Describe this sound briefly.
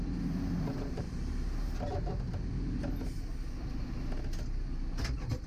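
JCB 4CX backhoe loader's diesel engine running under hydraulic load as the backhoe arm and bucket work the slope, heard from inside the cab.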